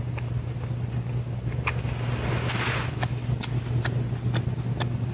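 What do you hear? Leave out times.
A cat grooming itself: faint, irregular wet clicks of its tongue licking fur.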